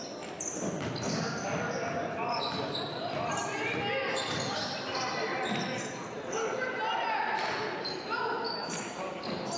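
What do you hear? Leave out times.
Youth basketball game in a gym: a basketball bouncing on the hardwood floor and sneakers squeaking in frequent short, high chirps, over indistinct voices of players and spectators, all echoing in the large hall.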